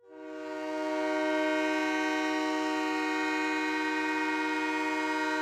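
Tucson Roadrunners' hockey goal horn sounding a loud, steady chord of several held notes, coming on about a quarter second in and swelling to full level within a second or so.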